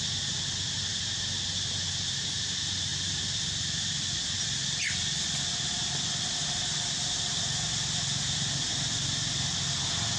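A long-tailed macaque gives one short, sharp squeal about five seconds in, falling in pitch, during a scuffle, with a fainter cry near the end. Under it runs a steady high-pitched background drone.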